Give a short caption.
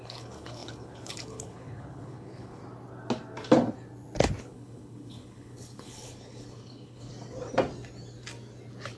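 A spoon stirring thick brownie batter in a large mixing bowl, knocking and scraping against the bowl.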